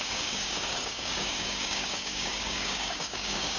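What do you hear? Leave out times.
Continuous, loud mechanical clatter and hum of metal-working machines making aluminum ferrules.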